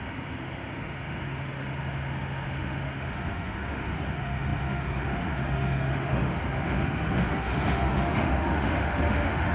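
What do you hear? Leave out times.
JR West rail flaw-detection car 7700 pulling away and coming down the track.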